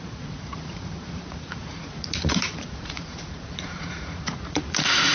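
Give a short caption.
A few light clicks and knocks of metal parts being handled.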